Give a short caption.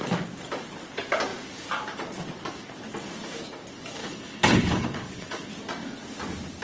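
Chalk tapping and scraping on a blackboard as words are written, a run of short knocks and scratches.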